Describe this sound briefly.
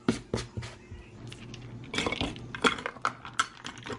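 Metal spoon stirring powder into water in a glass mason-jar mug, clinking rapidly and continuously against the glass.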